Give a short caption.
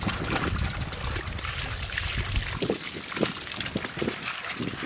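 Bare feet squelching and splashing through wet mud and shallow water, with irregular small crackles.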